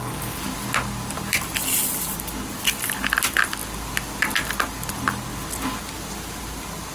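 Sharp clicks and crackly snaps of a small clear plastic slime container being handled and opened, coming singly and in short clusters, the loudest about three and a half seconds in.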